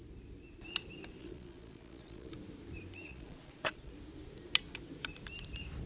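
Outdoor ambience: a low steady rumble with faint short bird chirps and a few sharp clicks, the loudest about three and a half seconds in and a quick cluster near the end. No shot is fired.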